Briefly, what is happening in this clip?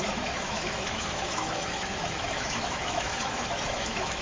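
Steady trickling and splashing of water circulating in a fish tank.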